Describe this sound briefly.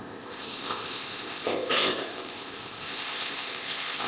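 Diced potatoes, tomatoes and green chillies frying in a non-stick pan.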